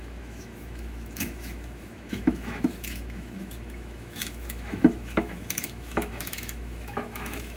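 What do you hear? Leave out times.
Knife cutting a Spanish mackerel on a plastic cutting board: scattered light clicks and taps of the blade and fish against the board, over a low steady hum.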